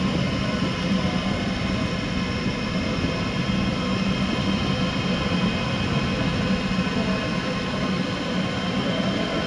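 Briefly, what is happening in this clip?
Large Delta WASP 3MT delta 3D printer running a print: a steady whir from the fans and motors of its pellet-extruder head, with several constant tones over a level hum.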